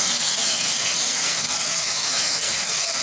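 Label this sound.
water tap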